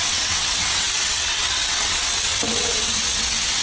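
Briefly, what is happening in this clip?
Steam cleaner hissing steadily as its floor nozzle is pushed across a hard floor, with a low rumble underneath.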